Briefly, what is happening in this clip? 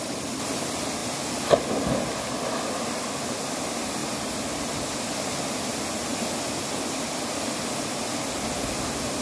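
Steady rush of a waterfall pouring into its plunge pool.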